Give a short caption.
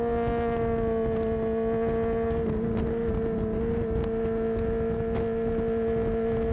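Honda CBR600RR's inline-four engine heard from on board at speed, holding a high, steady note over wind rush on the microphone.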